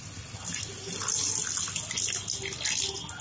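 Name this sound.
water pouring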